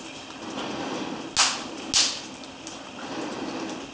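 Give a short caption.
Plastic back cover of an LG F60 smartphone clicking as its snap clips are worked loose by hand.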